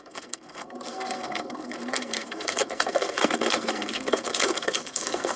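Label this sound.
cardboard box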